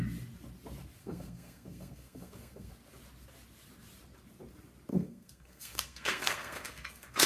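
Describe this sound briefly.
Whiteboard eraser rubbing across the board.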